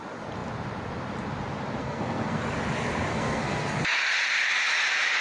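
Steady outdoor wind and road-traffic noise that grows louder. About four seconds in, the low rumble cuts out abruptly and a brighter hiss takes over.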